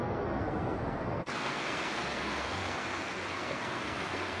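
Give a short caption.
Small sea waves breaking and shallow surf washing in over stone paving, a steady rush of water.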